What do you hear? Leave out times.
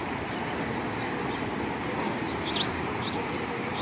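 Steady outdoor background noise.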